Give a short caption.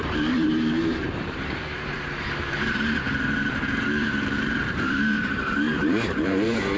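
Honda CR250R two-stroke single-cylinder engine heard from on board while it is ridden hard. The pitch climbs and drops over and over as the rider works the throttle through the gears, over a steady rush of noise.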